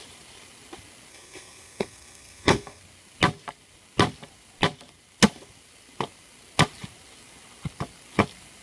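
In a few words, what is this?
knife chopping wood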